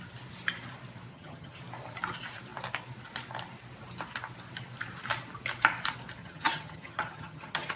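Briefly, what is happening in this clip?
Formosan mountain dog puppy eating from a metal bowl.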